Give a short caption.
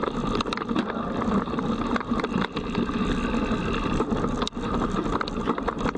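Mountain bike ridden fast over a dirt forest trail, heard from a camera on the bike: a continuous rumble of tyres and frame with frequent small rattles and clicks.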